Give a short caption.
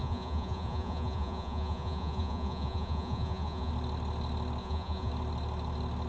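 Cummins M11E inline-six diesel in a 1996 Nova RTS-06 transit bus idling steadily, a constant drone with no change in engine speed.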